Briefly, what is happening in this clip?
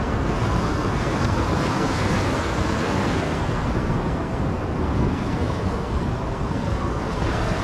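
Ocean surf: waves breaking and foamy water washing close around the microphone.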